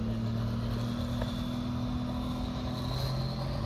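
A tractor engine running at a steady speed. About three seconds in, its pitch steps up slightly.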